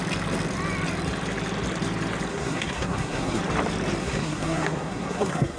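Boat motor running steadily at trolling speed, a low even hum, with a few sharp clicks and knocks near the end.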